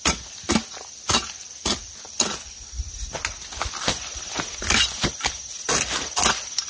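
Hand hoe striking and chopping into soil and weeds in a peanut row, short strokes in an even rhythm about twice a second, coming a little faster in the second half.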